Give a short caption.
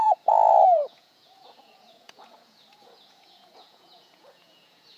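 Spotted dove cooing.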